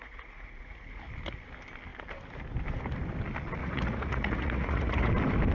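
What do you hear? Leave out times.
Wind buffeting the camera microphone over the rattle of a mountain bike on rough, rooty trail.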